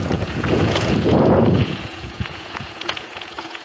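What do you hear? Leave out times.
Mountain bike rolling downhill on a gravel track: tyres crunching over loose stones with small clicks and rattles from the bike.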